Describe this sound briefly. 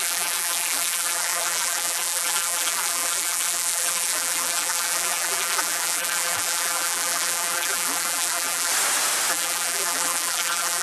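Rain falling steadily, an even hiss that holds without let-up.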